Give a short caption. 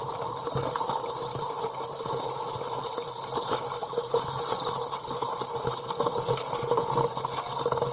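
Common swifts calling inside a nest box.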